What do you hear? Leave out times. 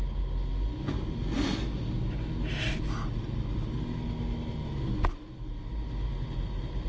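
Lamborghini Huracán's V10 idling steadily, heard from inside the cabin.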